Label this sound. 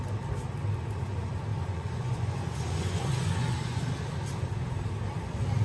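rumble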